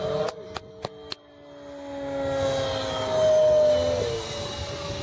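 The 64 mm electric ducted fan of a radio-controlled foam jet whining in flight through a roll. A little under half a second in come several sharp clicks and the whine nearly drops out, then it swells back, loudest about three and a half seconds in, its pitch sliding slightly downward.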